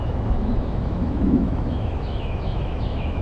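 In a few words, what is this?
songbird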